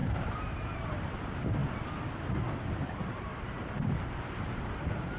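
Wind buffeting the microphone: a steady low rumble broken by about five stronger gusts.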